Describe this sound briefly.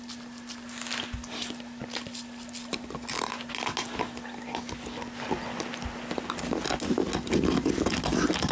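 Blue heeler (Australian cattle dog) gnawing on a big bone.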